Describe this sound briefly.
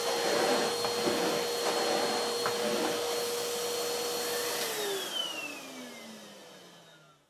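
Numatic Henry Xtra bagged canister vacuum cleaner running with a steady motor whine as its standard floor nozzle is pushed over carpet.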